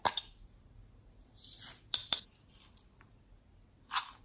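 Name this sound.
plastic capsule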